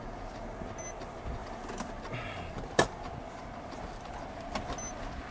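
Ford police sedan rolling to a stop, its engine running, with a sharp click about two and a half seconds in and the driver's door opening near the end.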